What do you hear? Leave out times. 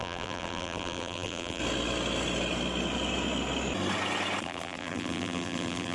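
Diesel engine of a truck-mounted borewell drilling rig running hard, with a steady drone.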